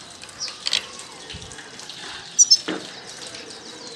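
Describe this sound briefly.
Small birds chirping.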